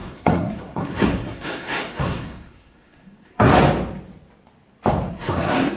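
A horse's front hoof stamping down on a bag on a brick floor, making a run of sudden bangs and thuds that echo in the hall. The loudest bang comes about three and a half seconds in, after a short quiet gap.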